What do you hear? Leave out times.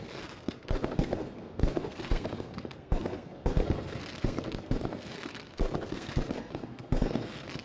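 Fireworks barrage: shells launched from street level and bursting overhead.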